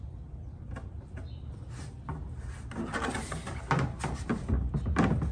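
An aftermarket rear diffuser scraping and tapping against the plastic underside of a car's rear bumper as it is held up and slid into position; faint at first, with a run of rubs and a few light knocks in the second half.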